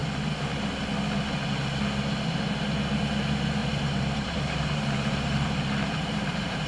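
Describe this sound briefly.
Single-engine propeller airplane's piston engine and propeller droning steadily, heard from inside the cockpit.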